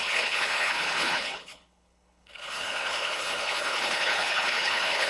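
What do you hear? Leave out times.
Wood lathe turning tool cutting a dovetail tenon into the spinning end grain of a branch blank.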